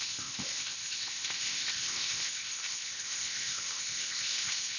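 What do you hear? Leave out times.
Chopped chicken intestines sizzling as they fry in hot oil in a metal wok, a steady loud hiss, with a spatula scraping and stirring through them now and then.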